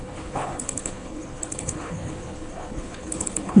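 Computer mouse buttons clicking in a few quick pairs: double clicks adding new nodes to a curve in drawing software, over a faint steady hum.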